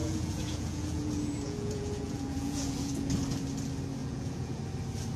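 City bus's interior noise while driving: a steady low rumble from the engine and drivetrain, with a faint whine that drifts slowly lower in pitch and a few light rattles in the cabin.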